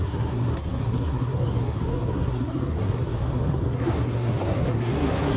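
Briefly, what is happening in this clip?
Drag-race Corvette's engine running loud and steady at the starting line during its burnout.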